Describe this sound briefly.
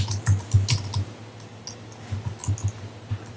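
Typing on a computer keyboard.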